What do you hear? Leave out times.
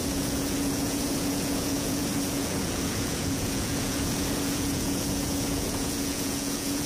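Yamaha WaveRunner jet ski engine running steadily at speed, a constant drone, under the rush of spray and wind on the microphone.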